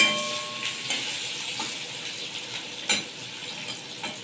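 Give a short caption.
Chopped onions sizzling in oil in a kadhai as a metal spatula stirs them, clacking and scraping against the pan about a dozen times at irregular intervals. The sizzle gradually fades.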